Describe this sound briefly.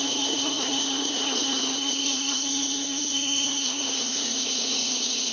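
Electric pressure washer running steadily, its motor and pump giving a constant whine, while the high-pressure water jet hisses against a radiator core.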